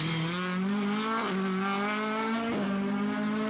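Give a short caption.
Mk2 Ford Escort rally car engine at high revs under full throttle, pulling up through the gears.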